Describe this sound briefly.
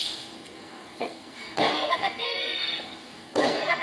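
Plastic Happy Meal toy being handled.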